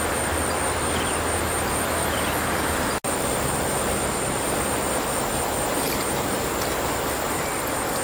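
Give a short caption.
Insects trilling steadily in a high, rapidly pulsing note over a steady outdoor background hiss.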